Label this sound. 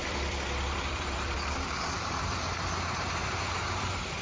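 bus engine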